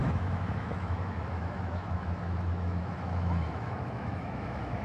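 City bus engine running with a steady low hum, which drops away about three and a half seconds in.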